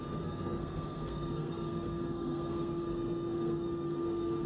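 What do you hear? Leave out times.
Airliner's turbofan jet engines running steadily at low thrust while taxiing, heard from inside the cabin: an even rumble with a constant whine.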